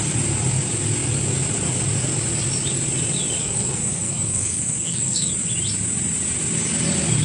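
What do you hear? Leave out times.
Outdoor background: a steady low rumble, with a thin steady high-pitched tone and faint scattered bird chirps.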